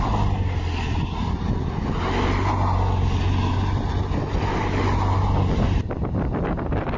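Small commuter motorcycle engine held at high revs while the rear wheel spins and slides on loose dirt in a drift. It runs steadily, then cuts off abruptly about five and a half seconds in.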